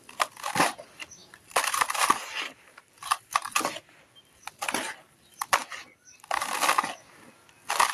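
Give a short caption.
Dry, dusty dirt chunks crumbled and squeezed by hand, the crumbs and dust pouring down into a plastic basin in a run of short gritty crunching, hissing bursts.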